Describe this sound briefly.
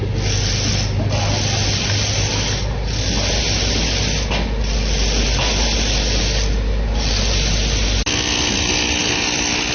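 Handheld power tool running on steel formwork in stretches, stopping and starting several times.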